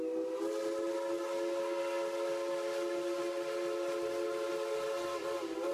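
Steam locomotive whistle blowing one long, steady blast that sounds several notes at once like a chime whistle, its pitch dipping briefly about five and a half seconds in.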